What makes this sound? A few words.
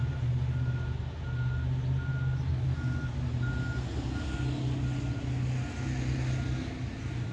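back-up alarm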